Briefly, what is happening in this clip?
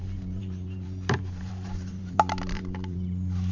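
A few light clicks and knocks as the generator's oil-fill area is handled.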